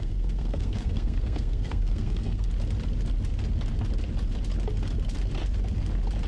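Fish sizzling on a grill: a faint, steady crackle with many small pops scattered through it.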